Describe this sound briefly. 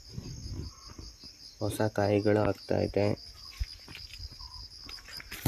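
Crickets chirping in a steady, high-pitched pulsing trill that runs without a break.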